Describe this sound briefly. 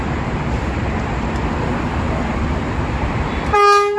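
New York City subway train rolling into an elevated station, a steady rumble of wheels on the track.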